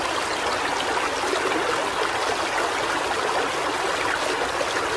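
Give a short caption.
Heavy rain pouring steadily, with scattered louder drops among the even rush.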